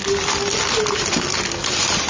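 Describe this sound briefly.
Clear plastic bags crinkling and rustling in irregular bursts as they are handled.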